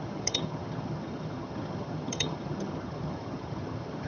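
Two faint pairs of quick computer mouse clicks, about half a second in and again about two seconds later, against near silence.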